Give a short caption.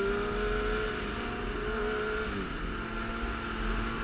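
Motorcycle engine under way at speed.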